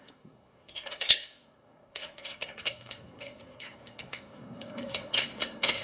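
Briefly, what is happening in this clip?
Metal clanking and chain clinking as a shop engine hoist and its lifting chain are rigged to a cast-iron milling machine saddle. Separate loud clanks come in bunches.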